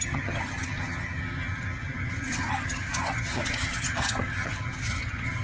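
A dog and a puppy playing rough in light snow: scuffling paws and scattered faint clicks over a low steady rumble.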